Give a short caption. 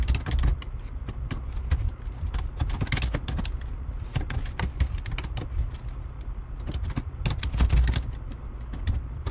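Computer keyboard typing: a quick, irregular run of key clicks that pauses briefly now and then, over a steady low hum.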